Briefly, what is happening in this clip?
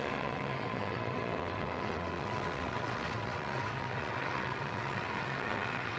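Loaded double-stack intermodal train rolling past: a steady rumble and rattle of well cars on the rails.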